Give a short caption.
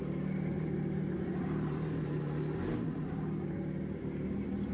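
Freshly rebuilt engine of a 2016 Yamaha VX personal watercraft running steadily out of the water, cooled by a garden hose, during its post-rebuild function test.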